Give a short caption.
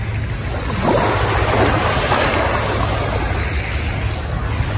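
Small waves lapping and washing up on a sandy beach, with wind buffeting the microphone.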